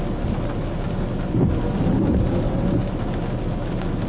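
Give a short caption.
Fire truck idling at a standstill, heard from inside the cab, with a steady low hum under rain.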